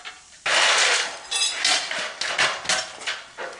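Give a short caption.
Aluminium mill-track parts, bolts and roller chain being handled during assembly: irregular metallic clinks, rattles and scrapes.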